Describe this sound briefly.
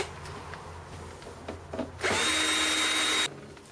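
Cordless drill driving out the screws of a plasma cutter's sheet-metal side panel: three short runs of the motor, each winding up to a steady whine and winding down again. Light handling clicks come before and between the runs.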